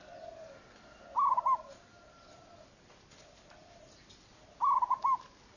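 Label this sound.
zebra dove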